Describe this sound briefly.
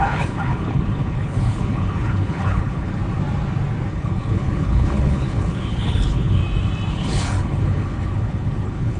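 Car cabin noise while driving on a city road: steady low rumble of engine and tyres, with a few short horn toots from traffic and several sharp knocks along the way.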